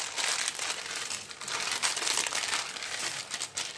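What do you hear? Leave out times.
Dry Maggi instant noodle cakes being snapped and crumbled by hand, a dense crackling crunch in two long stretches with a short pause between.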